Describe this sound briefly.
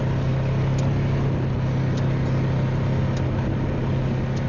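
ATV engine running steadily under way on a sand and dirt trail, with a constant drone and scattered light clicks.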